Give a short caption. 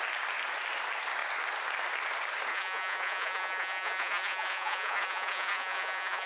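Audience applause: many people clapping steadily, a dense patter of hand claps.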